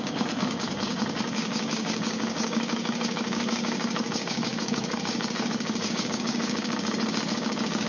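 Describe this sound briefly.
Model entablature steam engine, fed from a Stuart 3500 boiler, starting up after a faint steam hiss and running with a rapid, even beat of exhaust and valve clicks.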